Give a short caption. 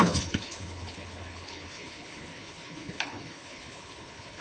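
A fox snatching a dead mouse and moving about on a straw-strewn floor: scattered short knocks and rustles.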